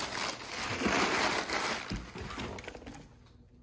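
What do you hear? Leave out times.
Paper and packing material rustling and crinkling in irregular bursts as rolled paper prints, crumpled packing paper and a paper envelope are handled, with a few short handling knocks.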